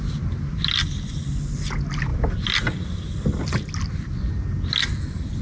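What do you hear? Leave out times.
Native Propel pedal-drive kayak under way: a low steady hum from the drive.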